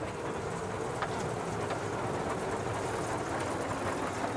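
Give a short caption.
Small narrow-gauge locomotive's engine running steadily as it hauls a carriage past at low speed, with a few sharp clicks along the way.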